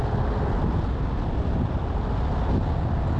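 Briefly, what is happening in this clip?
Car driving on a city road: a steady rumble of road and wind noise.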